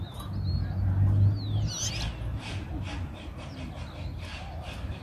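Caged European goldfinches calling faintly: a few quick high gliding notes about one and a half seconds in, then a run of short twittering chirps. A low rumble fades out about one and a half seconds in.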